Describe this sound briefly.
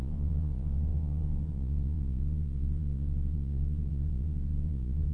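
Steady low rumble with a few even, low humming tones and no sudden sounds.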